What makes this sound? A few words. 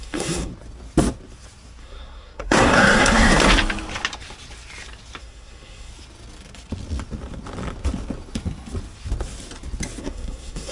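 packing tape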